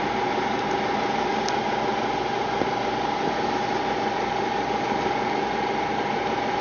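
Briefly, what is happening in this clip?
Steady mechanical hum with a constant mid-high tone over a light hiss, unchanging throughout.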